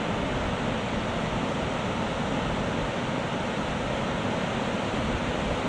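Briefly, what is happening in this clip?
Ocean surf breaking in a steady rush, with wind buffeting the microphone.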